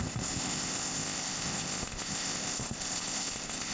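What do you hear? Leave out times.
Stick-welding arc of a 6010 cellulosic electrode running the root pass on a steel pipe joint: a steady, harsh crackle and sizzle, over a steady low hum.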